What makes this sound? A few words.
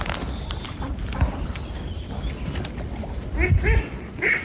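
puppy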